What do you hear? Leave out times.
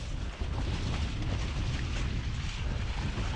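Heavy rumbling wind buffeting on an action-camera microphone as a hardtail mountain bike rolls down a dirt forest trail, with many small knocks and rattles from the bike over the ground.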